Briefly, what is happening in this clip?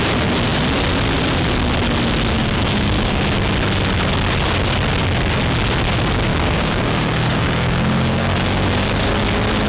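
Onboard sound of an Aprilia RSV 60-degree V-twin sportbike at speed on track. Steady wind rush over the camera microphone covers most of it, with the engine note faintly heard underneath, its pitch climbing and dropping several times as the rider works the throttle.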